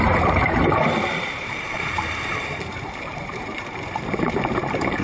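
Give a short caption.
Scuba diver breathing underwater through a regulator.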